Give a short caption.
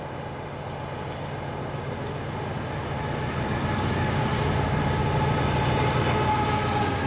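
Two coupled GE C36-7i diesel locomotives hauling a tank-car train approach, their engine rumble building steadily.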